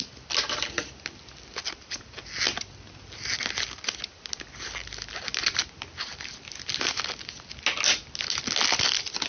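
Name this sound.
plastic wrapper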